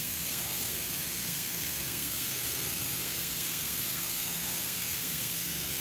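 Steady hiss of steam venting from a pressure cooker cooking beans, even and unbroken.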